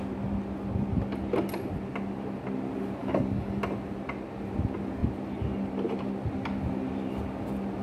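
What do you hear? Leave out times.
Scattered light metal clicks and knocks from a homemade carriage clamp on a hollow-chisel mortiser, worked by hand to clamp a board. A steady low hum runs underneath.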